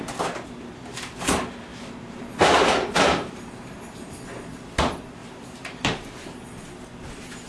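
Scattered knocks and thumps in a kitchen, among them a refrigerator door being opened and banged shut. The loudest is a longer clatter a little under three seconds in, and a sharp knock follows about two seconds later.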